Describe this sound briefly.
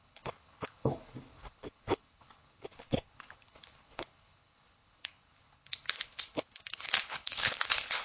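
A plastic candy-bar wrapper crinkling and tearing open in several bouts.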